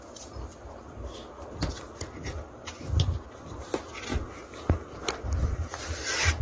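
Handling noise of a Blu-ray case being turned over in the hands: scattered light clicks and taps, low thumps of the handheld camera being moved, and a brief scrape about six seconds in.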